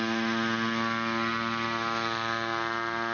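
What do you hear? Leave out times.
Gas-engine hybrid pentacopter in flight: its petrol engine and propellers run together as one loud, steady drone. The pitch holds constant throughout.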